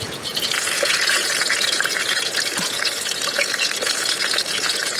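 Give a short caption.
Hot oil sizzling and crackling around empanadas deep-frying in a small stainless-steel pan.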